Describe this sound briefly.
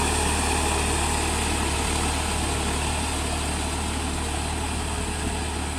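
Eicher 380 tractor's diesel engine running steadily as it pulls a rotavator through flooded paddy mud.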